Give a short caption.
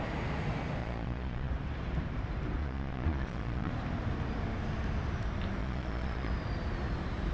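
Road traffic on a city avenue: city buses and cars passing with a steady low engine and tyre rumble.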